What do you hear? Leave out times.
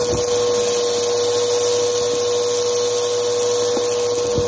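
PowerForce upright vacuum cleaner running with a steady whine, sucking lint and debris off carpet through its hose wand. Scattered clicks and knocks sound throughout as debris goes up the hose.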